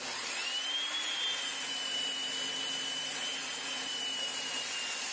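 Bosch GTS 254 table saw switched on about a third of half a second in: the motor and blade spin up with a quickly rising whine, then run at full speed with a steady high whine over a loud rushing noise. The whine dips slightly about four and a half seconds in.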